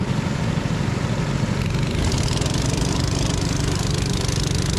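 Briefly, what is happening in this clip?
Small go-kart engine running steadily.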